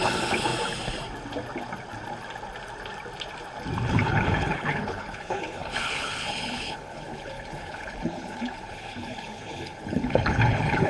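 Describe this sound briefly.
Scuba diver breathing through a regulator underwater: a short hissing inhale.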